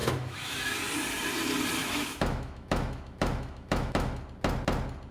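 A paper towel being pulled and torn from a wall dispenser, a rustling rush of paper for about two and a half seconds. Then a steady run of sharp knocks and thuds, about two a second and coming faster near the end.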